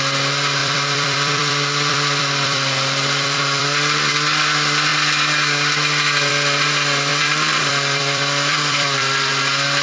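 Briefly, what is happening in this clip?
Two-stroke chainsaw on an Alaskan chainsaw mill running flat out, ripping lengthwise through a log. A steady, loud engine note whose pitch sags slightly from time to time as the bar is fed into the cut, over the hiss of the chain cutting wood.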